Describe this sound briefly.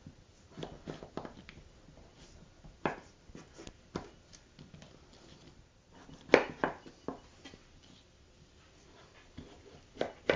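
Chef's knife cutting raw butternut squash into chunks on a plastic cutting board: irregular knocks as the blade goes through the firm flesh and meets the board, some in quick runs of two or three.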